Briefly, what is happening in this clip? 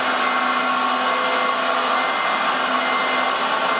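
Hydraulic pump of an RC Liebherr 956 model excavator (rebuilt with new valves and hydraulics, run at 36 bar) running with a steady whine and hiss as the bucket and arm are slowly worked, its pitch shifting slightly a few times.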